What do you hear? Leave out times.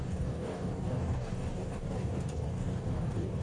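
A train running along the track behind a DSA-class diesel locomotive: a steady low engine rumble with scattered clicks and rattles of the wheels over the rails.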